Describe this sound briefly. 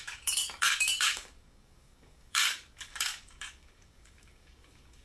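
Glass marbles clinking and clattering as they drop off a toy xylophone ramp into a small toy dump truck's bed.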